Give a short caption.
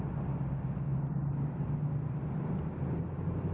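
WestJet Boeing 737's jet engines at takeoff power on the takeoff roll and climb-out.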